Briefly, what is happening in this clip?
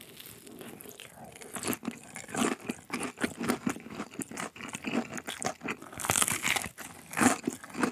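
Close-miked crunching and chewing of a Korean corn dog coated in diced fried potato: several loud crunchy bites spread through, with steady chewing crunches between them.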